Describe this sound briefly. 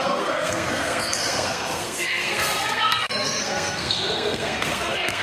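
Basketball game sound in a large reverberant gym: indistinct voices of players and onlookers with a basketball bouncing on the hardwood, broken by brief drops at the clip edits.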